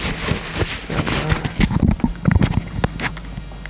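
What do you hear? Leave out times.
Kitchen prep handling noise: rustling and light clatter.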